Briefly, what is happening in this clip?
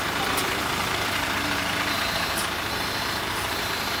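Volvo 7700 articulated city bus standing at a stop with its engine idling, heard close by along with street traffic noise.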